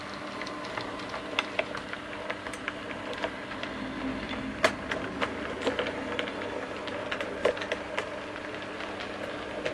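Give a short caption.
OO gauge model diesel multiple units running on the layout: a steady motor hum with irregular light clicking of the wheels over rail joints and pointwork.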